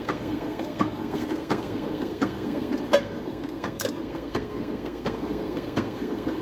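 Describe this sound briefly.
Fellows Type 6A gear shaper running under power: a steady mechanical running sound from its drive and gear train.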